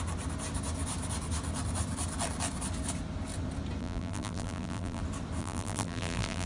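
Black Sharpie marker scratching in short repeated strokes on neoprene fabric, inking over green that shows at a seam. Faint, over a steady low hum.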